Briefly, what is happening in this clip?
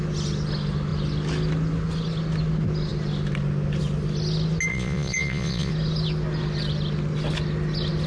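Small birds chirping over a steady low hum.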